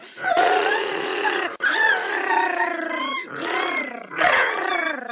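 Dogs growling and snarling as they attack, in several loud, wavering bouts.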